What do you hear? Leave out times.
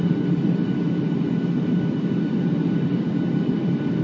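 Steady in-flight cabin drone of a Boeing 737 airliner heard from a window seat over the wing: a deep, even rush of engine and airflow noise with a faint steady whine on top.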